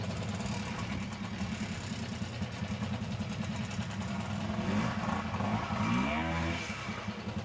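Vintage trials motorcycle engine running at low revs, with a fast, even exhaust beat as the bike climbs. The engine revs up once near the end, the pitch rising.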